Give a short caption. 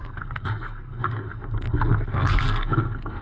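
Sea water splashing and slapping against a Fenn Bluefin S surfski's hull as it is paddled through choppy water, with irregular splashes from the waves and paddle strokes.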